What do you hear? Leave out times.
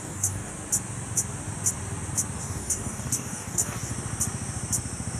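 Cicadas shrilling.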